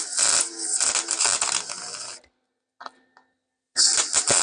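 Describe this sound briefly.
MIG welding arc crackling and spattering in two bursts.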